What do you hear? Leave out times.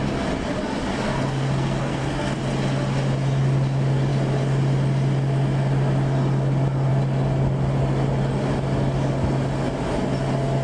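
ČD class 754 diesel locomotive's V12 diesel engine running steadily close by, a deep even hum over a dense mechanical rumble.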